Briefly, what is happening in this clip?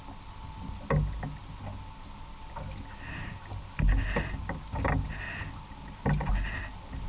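Water knocking and lapping against a small boat's hull, with irregular low thumps and short knocks.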